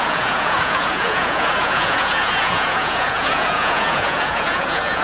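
A large audience laughing loudly at a joke's punchline, a steady unbroken wave of laughter.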